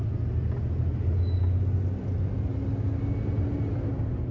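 Truck engine and road noise heard from inside the cab while driving: a steady, loud low drone.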